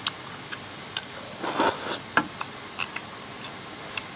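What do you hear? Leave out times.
Eating sounds: chopsticks clicking against a glass bowl and the mouth sounds of eating noodle soup and pork hock, as scattered sharp clicks over a steady hiss.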